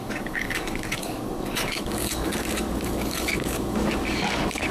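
Chef's knife tapping and scraping on a cutting board while sweet mini bell peppers are cut and seeded, a run of light clicks. A steady low hum comes in about two seconds in.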